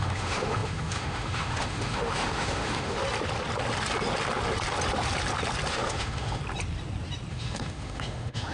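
Water splashing and churning as monkeys swim and wade through a muddy pond. The splashing builds to its busiest about four and a half seconds in and eases off, with one sharp splash or click about seven and a half seconds in.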